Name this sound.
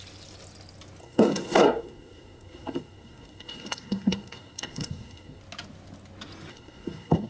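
water splash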